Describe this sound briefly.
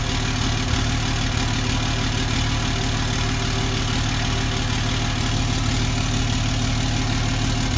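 A 2005 Dodge Ram's 5.9 Cummins inline-six turbo diesel idling steadily, just after being started.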